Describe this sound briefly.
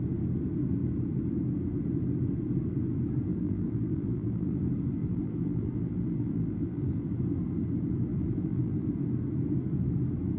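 Steady low rumble of a Boeing 737's engines and airflow, heard from inside the passenger cabin in flight.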